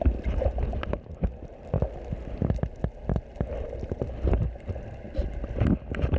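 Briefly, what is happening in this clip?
Underwater audio from an action camera.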